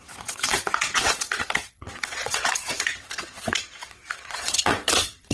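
A Hot Wheels blister pack being torn open by hand: the clear plastic blister crackles and crinkles as it is peeled away from the cardboard card, in a run of sharp crackles with a brief pause about one and a half seconds in.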